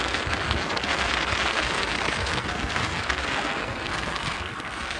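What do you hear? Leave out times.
Steady wind rush over the microphone of a rider on a moving Honda SP125 motorcycle, with low engine and road rumble beneath.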